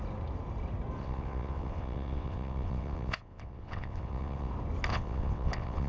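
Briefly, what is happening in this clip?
Steady road and wind noise from riding a bicycle through city traffic, heavy and rumbling in the low end.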